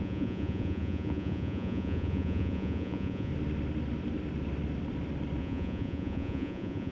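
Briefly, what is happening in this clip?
Motorcycle engine running steadily as the bike rides along, its pitch drifting a little up and down with speed, over a steady rush of wind and road noise.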